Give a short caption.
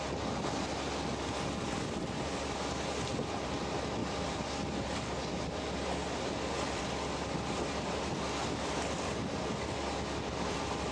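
Wind buffeting the microphone over choppy waves slapping and splashing around a boat, with a low steady hum underneath.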